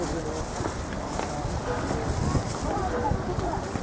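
Outdoor street crowd: many pedestrians' voices chattering indistinctly, with footsteps and a continuous low rumble underneath.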